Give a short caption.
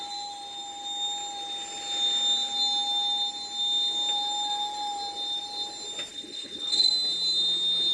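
Open-top hopper cars rolling slowly through a curve, their wheel flanges squealing in several steady high tones that come and go over the rumble of the wheels on the rail.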